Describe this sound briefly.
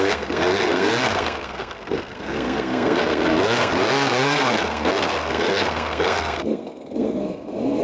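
KTM 250 EXC two-stroke enduro motorcycle engine revving up and down under throttle as the bike is ridden, its pitch rising and falling.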